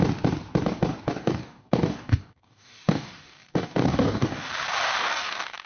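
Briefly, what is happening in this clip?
Aerial fireworks finale.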